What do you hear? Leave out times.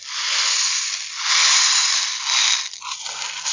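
Slime being stretched, pressed and kneaded with rainbow sprinkles mixed into it: sticky crackling and crunching.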